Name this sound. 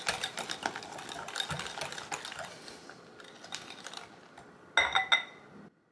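whisk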